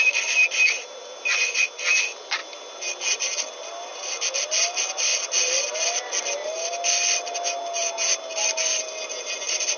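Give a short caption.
A lathe is turning a maple and purpleheart ornament while a carbide-tipped tool cuts the spinning wood, throwing off shavings. The scraping cutting noise comes and goes in short, irregular strokes, with a few sharp ticks.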